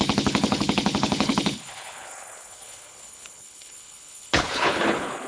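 A machine gun firing a long burst of about a dozen shots a second, stopping about one and a half seconds in with an echoing tail. A shorter, rougher burst of noise follows about four seconds in.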